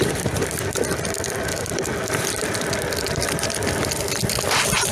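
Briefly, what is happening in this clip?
Cardboard model truck burning: flames crackling and hissing.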